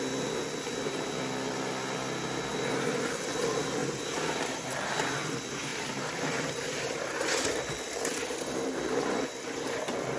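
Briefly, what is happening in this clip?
Dyson V8 cordless stick vacuum running steadily on a concrete floor.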